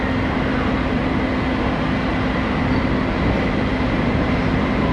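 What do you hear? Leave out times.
Diesel locomotive hauling passenger carriages slowly alongside a station platform.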